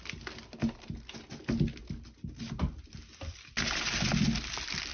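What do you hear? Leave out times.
Flexible aluminium-foil dryer vent duct crinkling and knocking against a plastic trash-can liner as dust is shaken out of it.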